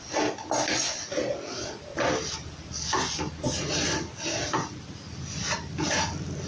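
Wooden spatula stirring rice flour into hot water in a steel pan, making faint, irregular scrapes and knocks against the metal as the mixture clumps into a stiff dough.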